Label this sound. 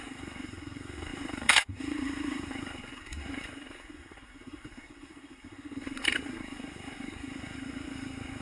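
ATV engine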